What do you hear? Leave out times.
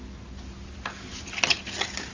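Paper banknotes being handled and tucked into a paper cash envelope.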